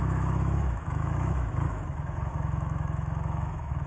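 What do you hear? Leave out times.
1967 Triumph Bonneville T120R's 650 cc parallel-twin engine under way, heard from the rider's helmet. The engine note drops and rises again several times as the throttle is closed and reopened.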